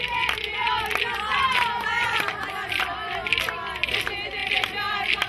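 Pairs of wooden spoons clacked together in a steady rhythm by dancers in a Turkish spoon dance, with several women's voices calling and singing over it.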